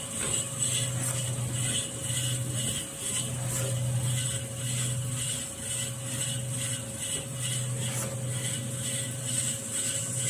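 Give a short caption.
Manual kitchen-towel paper-log cutting machine running as a paper log is fed through its vertical blade and cut into rolls.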